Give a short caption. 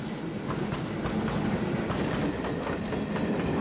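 Diesel-hauled train passing close by.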